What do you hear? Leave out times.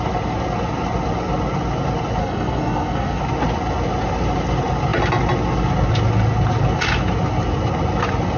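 A steady low hum with a handful of sharp clicks and knocks scattered through it.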